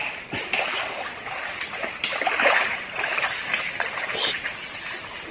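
Footsteps wading through a shallow stream, the water sloshing and splashing in irregular swells.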